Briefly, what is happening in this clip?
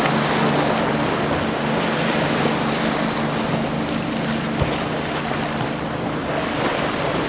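Cigarette Racing center-console powerboat's quad outboard engines running at speed, a steady low drone over rushing water, with wind on the microphone and a few short knocks.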